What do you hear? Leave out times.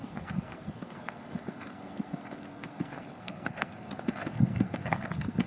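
A horse's hooves trotting on grass turf.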